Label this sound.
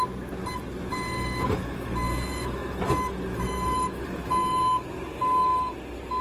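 skid-steer loader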